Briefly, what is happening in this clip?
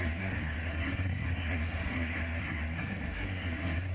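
Formula Offroad competition car's engine running hard, heard close from a camera mounted on the car's body.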